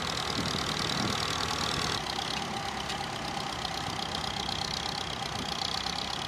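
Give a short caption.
Vintage grey Ferguson tractor's engine running steadily under load while pulling a mounted plough, coming closer and a little louder.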